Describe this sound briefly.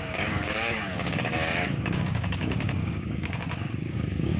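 Several off-road dirt-bike engines revving unevenly, their pitch rising and falling repeatedly as the bikes are worked through a shallow river crossing, with water splashing around the wheels.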